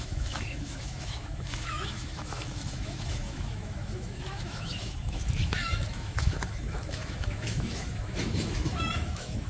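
Outdoor garden ambience: a steady low rumble with scattered small clicks and rustles as red amaranth is picked, and a few short series of quick high animal calls about 1.5, 5.5 and 8.5 seconds in.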